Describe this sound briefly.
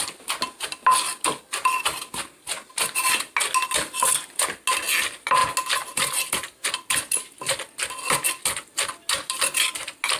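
Wooden pestle pounding shredded green papaya for som tum in a clay mortar.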